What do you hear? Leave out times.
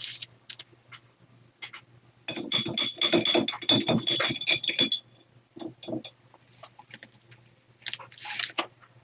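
Crackly rustling of clear plastic sheets being handled and shifted on a paper journal page.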